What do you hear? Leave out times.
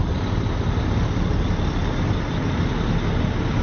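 Semi-truck diesel engines giving a steady low rumble as the tractor-trailers pull away one after another.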